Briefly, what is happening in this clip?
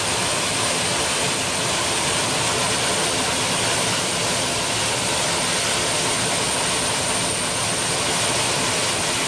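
Gas-turbine engines of a turbine-powered pulling tractor running steadily: a loud, even jet-like rush with a constant high-pitched whine.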